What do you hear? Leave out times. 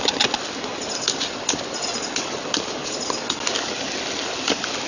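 Hand tools digging into soil and hacking at giant taro corms.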